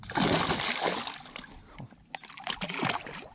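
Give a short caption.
A hooked bowfin thrashing at the surface beside a boat as it is landed by hand, throwing water.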